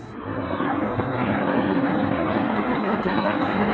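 Airbus A400M transport aircraft's four turboprop engines running as it flies over, a steady drone that swells in over the first second.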